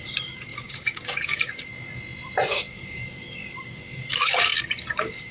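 Milk mixed with curd starter being poured into a steel bowl: faint splashing and dripping in a few short spells, the loudest about four seconds in.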